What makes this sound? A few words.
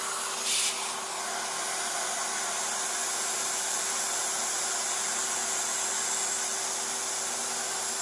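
CNC spindle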